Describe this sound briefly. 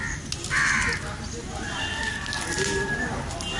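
Crows cawing several times at irregular intervals, over faint rustling and crunching of soil being pressed into plastic cups by hand.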